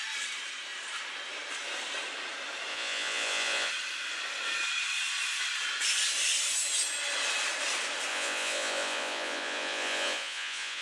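Double-stack intermodal freight train rolling past close by: a steady noise of steel wheels running on the rails and the well cars rattling, with faint high wheel squeal, briefly louder about six to seven seconds in.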